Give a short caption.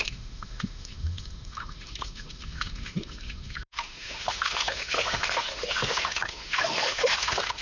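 Water trickling and splashing, with many small clicks and drips.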